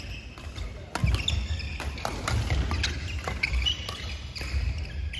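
Badminton doubles rally: rackets striking the shuttlecock in sharp cracks every half second to second, with short high squeaks of court shoes on the mat and thudding footwork in a large echoing hall.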